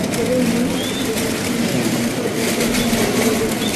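Murmur of a crowd inside a large church hall, with indistinct wavering voices and faint shuffling.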